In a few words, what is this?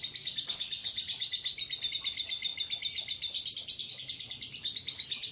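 lovebird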